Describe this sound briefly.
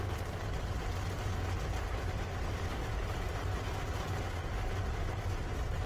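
Heavy rain on a car's roof and windshield, heard from inside the cabin over the steady low rumble of the car driving on a wet road.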